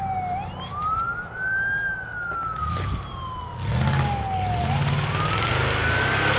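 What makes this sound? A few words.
siren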